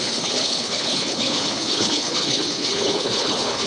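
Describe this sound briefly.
Model steam locomotive sound from a DCC sound decoder, played through the small built-in speaker of a Planet Industrials Kerr Stuart Victory OO-gauge loco, with the running of its train of model wagons on the track.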